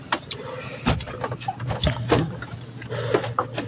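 Close eating sounds as rice and grilled fish are eaten by hand: irregular sharp smacks and clicks of lips, chewing and fingers, the loudest about a second in, a little after two seconds and about three and a half seconds in.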